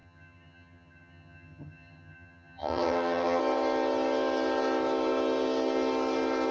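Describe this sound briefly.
Leslie RS5T five-chime locomotive air horn sounding one long blast.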